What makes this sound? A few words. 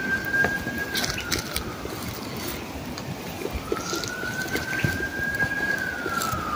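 siren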